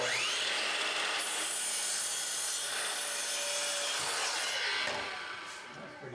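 Makita sliding compound miter saw starting up with a quick rising whine and cutting through a wooden board. The saw runs loud and steady for about five seconds, then winds down near the end.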